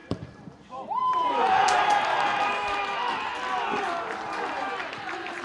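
A football is struck once, and about a second later players and a small crowd break into loud shouting and cheering at a goal. The cheering peaks quickly and then slowly dies down, with scattered claps.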